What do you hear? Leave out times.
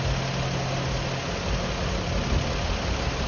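Steady engine hum and road noise of a moving car, with the low hum shifting a little in pitch now and then.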